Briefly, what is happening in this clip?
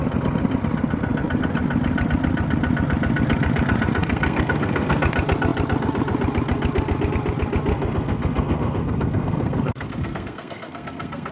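Single-cylinder diesel engines of two-wheel walking tractors (power tillers) running under load, with a rapid, even beat.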